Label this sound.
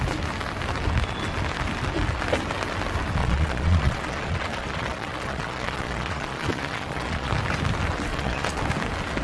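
rain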